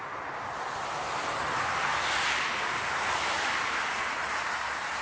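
A vehicle passing at speed on a freeway, its tyre and road noise swelling to a peak about two seconds in and then slowly fading.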